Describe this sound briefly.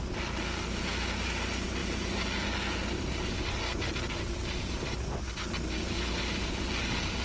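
A welding arc crackling and hissing on the steel of a cracked Caterpillar excavator boom.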